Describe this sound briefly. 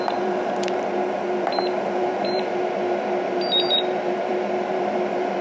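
SkyRC Ultimate Duo 400W X2 battery charger beeping as its buttons are pressed to set up and start a charge.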